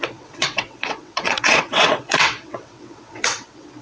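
Steel bolt of a Savage Axis bolt-action rifle clicking and scraping against the receiver as it is handled and worked in the action: a quick run of light clicks and rattles, then a single sharper metallic click about three and a half seconds in.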